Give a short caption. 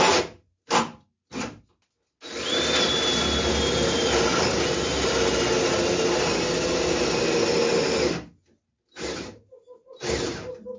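Cordless drill boring oversized holes into an oak support beam, run in stops and starts.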